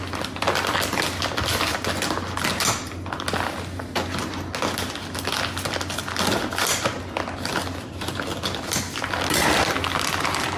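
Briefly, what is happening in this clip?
Plastic bag of shredded cheese crinkling in irregular bursts as it is cut open with scissors and rummaged through by hand.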